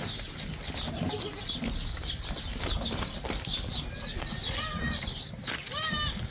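A goat bleating: three short, wavering bleats in the second half.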